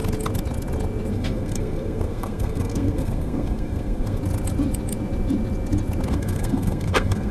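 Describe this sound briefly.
Computer keyboard typing: irregular runs of key clicks.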